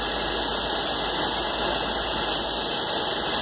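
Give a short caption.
Boeing 777-200 airliner's jet engines running as a steady rushing noise during landing rollout and taxiing.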